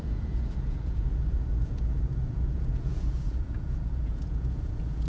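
A steady low rumble, with a few faint ticks.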